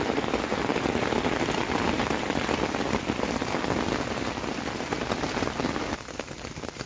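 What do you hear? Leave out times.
Rain falling on a tent, heard from inside.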